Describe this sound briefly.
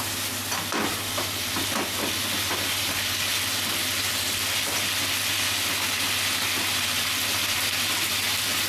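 Sliced pork, carrot, green pepper and onion sizzling steadily in a frying pan, stirred and tossed with wooden chopsticks.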